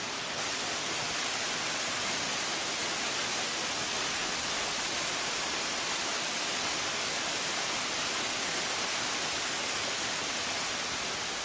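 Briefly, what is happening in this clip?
Yeogung Falls, a mountain waterfall, pouring with a steady, loud rush of water. It is running high, which the hiker puts down to rain up to the day before.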